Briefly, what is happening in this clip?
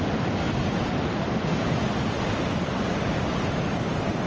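River water pouring over a weir and churning into whitewater: a loud, steady rush.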